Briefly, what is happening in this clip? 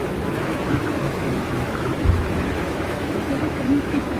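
Steady splashing of several swimmers racing front crawl in an indoor pool.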